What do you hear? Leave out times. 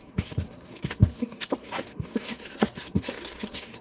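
A wooden rolling pin rolling out dough on a countertop.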